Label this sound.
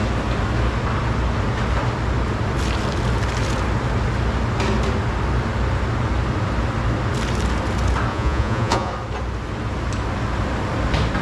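ladle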